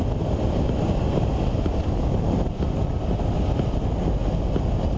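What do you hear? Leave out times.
Loud, steady wind and road rush on a vehicle-mounted camera travelling through heavy rain on a wet road. A faint engine note rises and falls underneath.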